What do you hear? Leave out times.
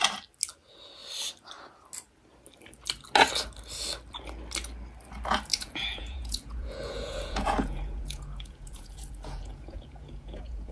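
Close-up eating sounds: irregular chewing and crunching of food in the mouth.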